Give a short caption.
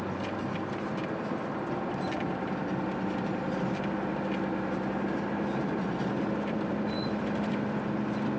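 Engine of an open off-road vehicle running steadily under way, heard from on board as a constant drone, with light rattles and clicks from the bouncing vehicle.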